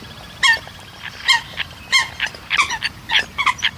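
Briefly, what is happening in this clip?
Eurasian coot calls.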